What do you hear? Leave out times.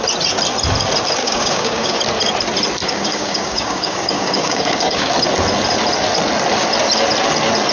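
Lionel G-scale Thomas the Tank Engine toy train running on its track: the electric motor and gears whir steadily, with scattered clicks from the wheels on the rails.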